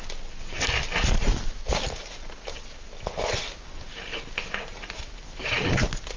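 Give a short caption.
Waxed polyester threads rasping through fingers as basic macramé knots are tied and pulled tight, in short scattered rustles and sharp scratchy pulls.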